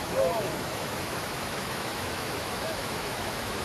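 Small stream cascading over rocks in a short waterfall: a steady, even rush of water.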